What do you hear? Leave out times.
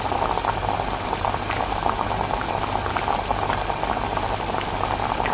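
Chilli bubbling as it cooks: a steady hiss of many small popping bubbles.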